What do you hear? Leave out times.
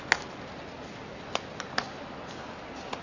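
Baseballs smacking into leather gloves as players play catch: about nine sharp pops at irregular intervals, over steady ballpark background noise.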